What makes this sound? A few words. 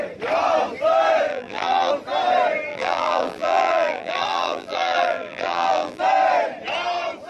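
chanting crowd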